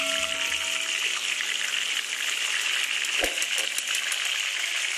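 Chicken pieces deep-frying in hot oil in a wok: a steady sizzle. A single knock comes about three and a half seconds in.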